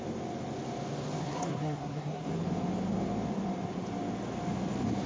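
Japanese railway level-crossing warning bell ringing in a steady repeating tone while the crossing is closed, over a low rumble that grows louder near the end.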